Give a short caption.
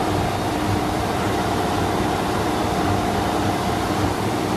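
Hoover WDYN 11746 PG8 washer-dryer spinning its empty drum on its inverter motor: a steady whirring hum with several even tones over a smooth rush.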